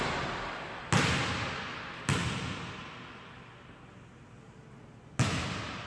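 A basketball strikes the rim, then bounces twice on a hardwood gym floor, about a second and two seconds in. Near the end come two dribbles about a second apart. Each impact rings on with a long echo from the hall.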